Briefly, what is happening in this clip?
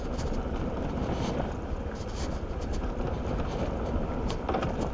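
Steady wind and road noise from a scooter ride, with scattered knocks.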